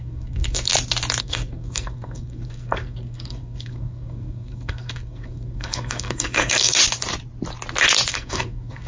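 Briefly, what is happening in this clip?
Thick, glossy slime being pressed, poked and stretched by hand, giving irregular bursts of small pops and crackles with short quiet gaps between them.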